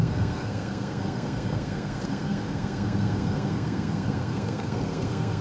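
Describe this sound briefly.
Car cabin noise while driving: a steady low rumble of engine and tyres on the road.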